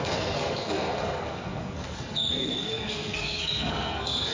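Basketball shoes squeaking on a hardwood court: a string of short, high squeaks at varying pitches, with a sudden louder one about two and a half seconds in, over the hubbub of the gym.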